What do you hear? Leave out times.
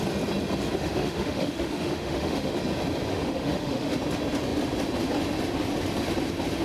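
A BNSF diesel freight train's air horn sounds in several blasts as the train approaches.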